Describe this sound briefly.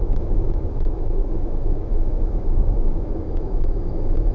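Steady low road and engine rumble of a car driving on an expressway, heard from inside the car.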